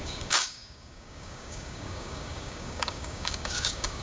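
Weatherby SA-08 12-gauge semi-automatic shotgun being handled while it is loaded: one sharp, loud metallic clang about half a second in, then a few lighter clicks around three to four seconds in.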